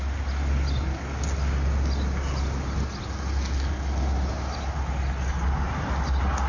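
Outdoor road traffic noise with a low, uneven wind rumble on the microphone; the hiss swells near the end as a vehicle passes.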